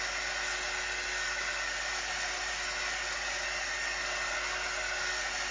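Handheld heat gun running steadily: rushing air with a steady motor whine, as it is passed over acrylic paint on a canvas.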